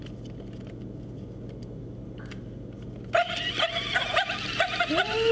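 Hyper Pet Doggie Tail ball toy switched on. About three seconds in, its small built-in speaker starts playing recorded dog yips and barks, thin-sounding, with a rising then falling tone near the end. Before that there are only a few light clicks from the plastic ball being handled.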